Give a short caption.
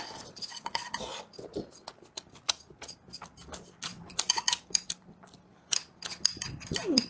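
Wooden chopsticks clicking and scraping against a ceramic bowl as rice and a chicken wing are picked up and shoveled in, many quick irregular taps.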